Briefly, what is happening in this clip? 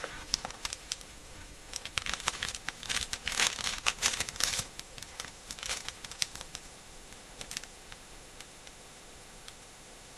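Thin clear plastic bag crinkling as sunglasses are worked out of it.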